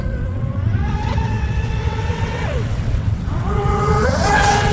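Electric brushless motor and 36 mm, 1.9 pitch prop of a small RC mono speed boat running full-throttle laps, with a high whine. Its pitch climbs about a second in, drops near three seconds as the throttle is eased, then climbs again. It is loudest near the end, with a hiss of spray as the boat passes close.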